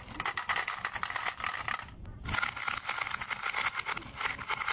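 Marbles rolling down a wooden marble-run track in a rapid, continuous clatter of clicks as they knock against each other and the wooden rails, with a brief lull about two seconds in.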